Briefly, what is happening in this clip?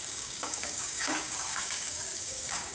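Paratha frying in butter in a non-stick pan: a steady soft sizzle. A wooden spatula now and then scrapes and taps against the pan.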